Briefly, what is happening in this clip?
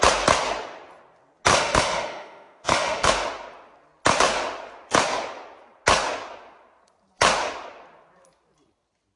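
Handgun gunfire from several shooters firing at once.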